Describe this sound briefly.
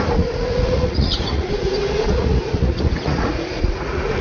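Storm electric go-kart's motor whining, its pitch rising and falling as the kart speeds up and slows through the corners, over steady road and wind noise. A few brief high squeals come through along the way.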